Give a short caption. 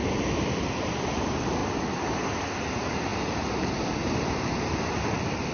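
Small ocean waves breaking and washing up a sandy beach.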